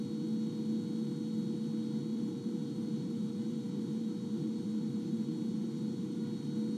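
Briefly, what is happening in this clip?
Vacuum cleaner running steadily, a dense rushing noise with a steady motor whine, heard through the microphone inside an ISOVOX portable vocal booth.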